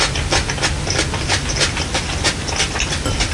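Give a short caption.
A person chewing mouthfuls of fresh leafy greens close to the microphone: irregular crunches and mouth clicks that come in bursts, over a low steady hum.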